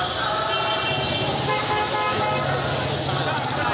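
Busy street din: crowd voices over traffic, with horns tooting on and off.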